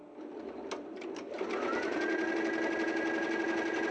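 Tajima multi-head embroidery machine starting up and stitching on a cap frame. A few sharp clicks come about a second in, then the rapid needle rhythm builds up and settles by about two seconds into a steady fast run with a high whine.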